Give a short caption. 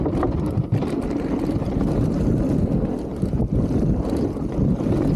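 Wind rushing over the camera microphone as a mountain bike descends fast, with its tyres rolling over a dirt trail and the bike knocking and rattling over bumps.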